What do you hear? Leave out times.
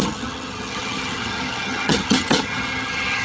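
A wooden package of honey bees being knocked to shake the bees out into a hive.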